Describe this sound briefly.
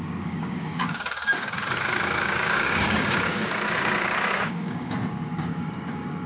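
Diesel engine of a JCB 3DX backhoe loader running steadily while it digs and loads soil, with tractor engines idling alongside.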